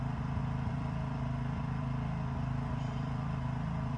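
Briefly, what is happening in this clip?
A small engine running steadily at a constant speed.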